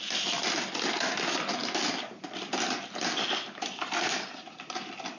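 Plastic felt-tip markers clicking and clattering against one another and their plastic cups and holder as they are rummaged through and picked out, a quick run of irregular clicks.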